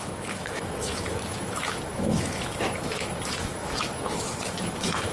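Silicone spatula stirring raw chicken pieces through a thick, wet spice-and-egg coating in a stainless steel bowl: faint, irregular squishing and light scraping, a little louder about two and five seconds in.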